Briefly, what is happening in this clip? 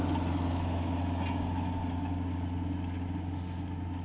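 Branson tractor's diesel engine running steadily as it pulls a tillage implement across a food plot, a loud, even drone.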